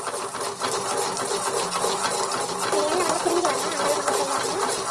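Batter sizzling in hot oil in a pan with a dense crackle, while a metal spoon stirs and scrapes it against the pan.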